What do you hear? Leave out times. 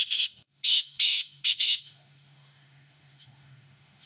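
Black francolin calling.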